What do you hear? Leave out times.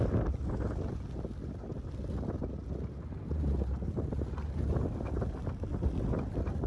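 The VW Passat driving hard through soft, sticky sand, its engine kept under load to hold momentum: a steady low rumble with tyre and body noise, and gusts of wind buffeting the microphone.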